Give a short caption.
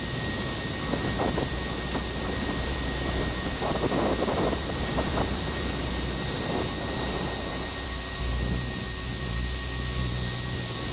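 Radio-controlled helicopter in flight, heard from its onboard camera: a steady high-pitched whine from its drive.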